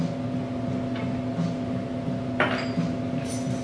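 A clink of a metal jigger or glass set down on the bar counter about two and a half seconds in, followed by lighter clinking, over a steady background hum.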